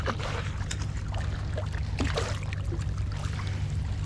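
Water lapping and splashing against a kayak hull in many small, irregular plops and drips, over a steady low rumble.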